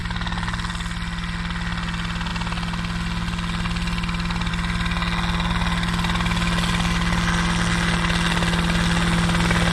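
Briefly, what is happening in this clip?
Homebuilt single-seat helicopter running, its engine and rotor making a steady drone that grows louder throughout as the helicopter comes closer, low over the ground.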